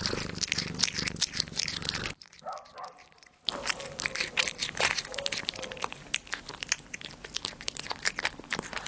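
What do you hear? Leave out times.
A cat licking and chewing soft cake from a cup: many quick, close licking clicks.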